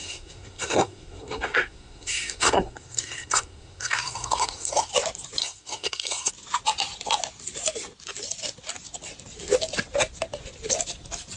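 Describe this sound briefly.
Glossy slime being pressed and kneaded by hand with random add-ins mixed through it, giving irregular sticky clicks, pops and crackles, with a few brief squelchy squeaks.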